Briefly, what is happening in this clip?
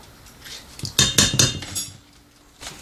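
A metal spoon knocking against a stainless steel mixing bowl while avocado is scooped into it.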